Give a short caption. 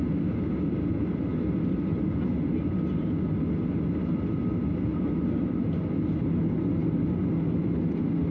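Jet airliner taxiing onto the runway, heard from inside the cabin: a steady low rumble of the engines.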